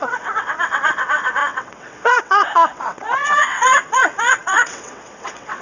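Caged Amazon parrot mimicking a human laugh: a quick run of short ha-ha notes, then several separate notes and a string of bending, voice-like calls.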